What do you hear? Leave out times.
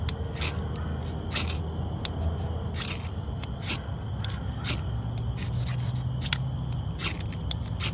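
Knife blade scraping in sharp, irregular strokes against a bundle of bark tinder and kindling while lighting a fire.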